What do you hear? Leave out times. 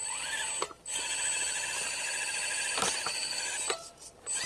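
Electric motor and gear drivetrain of a radio-controlled crawler truck whining as it crawls through mud and water, cutting out briefly several times and rising and falling in pitch as the throttle changes.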